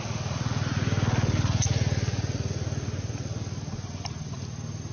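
A motor vehicle's engine running as it passes: a low, even engine note that grows louder about a second in and then slowly fades away.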